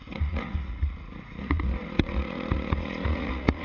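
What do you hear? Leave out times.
Supermoto motorcycle engine at race pace, revving up through the gears and dropping back again and again.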